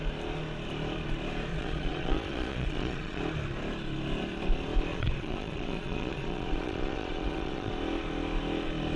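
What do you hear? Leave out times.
Yamaha Breeze 125 quad's single-cylinder four-stroke engine running under way, its pitch falling and climbing again several times as the throttle is eased off and opened.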